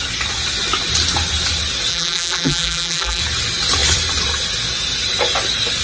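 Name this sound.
water tap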